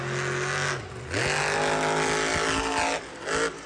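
Monster truck's supercharged V8 engine revving hard twice, each time climbing and holding at a high, steady pitch before dropping off.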